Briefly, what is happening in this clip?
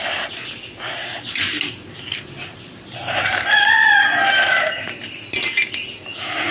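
Pencil scratching on paper in short strokes.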